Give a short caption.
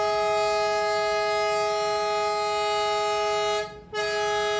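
ALCO diesel locomotive's air horn blowing a long, steady blast of several tones sounding together.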